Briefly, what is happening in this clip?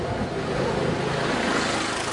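A motor vehicle passing close by.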